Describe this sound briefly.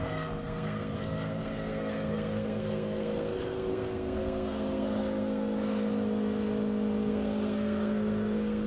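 Radio-controlled aerobatic model airplane in flight.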